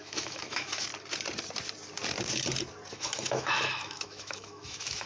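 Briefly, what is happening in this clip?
Irregular clicks, taps and rustling close to the microphone, over a low steady hum: handling noise as the phone is moved against clothing.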